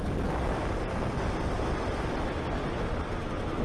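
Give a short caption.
Small two-stroke motorcycle engine, a Jawa Pionýr-type 50 cc, revving up through the gears while riding.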